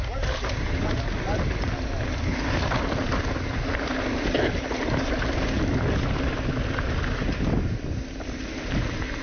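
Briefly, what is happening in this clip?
Wind rushing over the camera microphone while a mountain bike rolls fast down a dirt trail, with tyre noise and scattered rattles and clicks from the bike, and a steady low hum underneath.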